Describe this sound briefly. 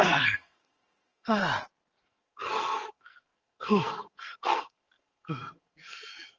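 A man breathing hard through heavy Smith machine back squats with 100 kg on the bar. Sharp breaths alternate with loud voiced grunts that fall in pitch, about four of them, one per rep.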